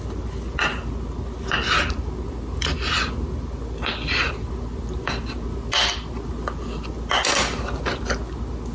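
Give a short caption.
Kitchen knife cutting a peeled yellow kiwi on a wooden cutting board: irregular sharp taps of the blade on the board mixed with short slicing scrapes.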